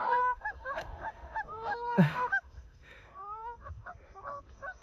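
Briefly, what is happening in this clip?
A group of Canada geese honking over and over as they squabble and chase one another across the water.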